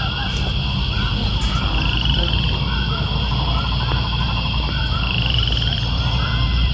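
A chorus of short, repeated animal calls, frog-like croaks or chirps, with two brief high trills, over a steady low hum.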